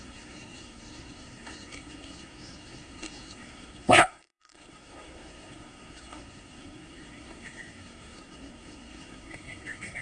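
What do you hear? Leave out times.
Young Shiba Inu giving sharp single barks at a flower chafer beetle it will not go near.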